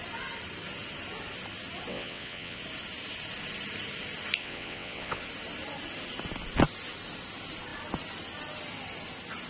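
Arashi AR-228 mini ceiling fan running, a steady hissing whir of motor and blades, broken by a few sharp clicks, the loudest about seven seconds in.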